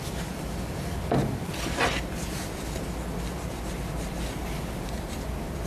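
Hands working on the bolt parts of a 12-gauge semi-automatic shotgun during cleaning: faint rubbing, one sharp knock a little under one and a half seconds in, and a softer knock just after.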